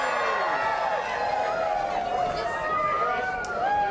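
Crowd chatter: several voices talking and calling out over one another.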